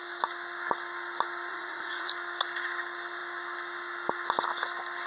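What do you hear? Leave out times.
Steady humming tone and hiss inside an Airbus A320 passenger cabin during taxi, broken by about a dozen irregular sharp clicks and knocks.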